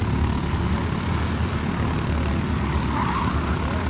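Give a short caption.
Racing kart engines running, a steady low drone.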